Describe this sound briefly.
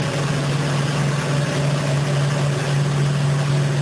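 Automatic carpet-washing machine running, its electric gear motors driving the scrubbing brushes over a wet, foamy carpet: a steady, loud low hum with a few fainter steady tones above it.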